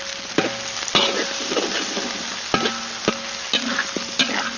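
Shallots sizzling in oil and chili paste in a metal wok. A metal spatula stirs them, scraping and clanking against the wok about seven times.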